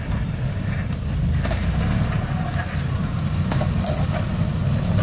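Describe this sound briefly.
A pickup truck's engine idling steadily, with a few faint clicks over it.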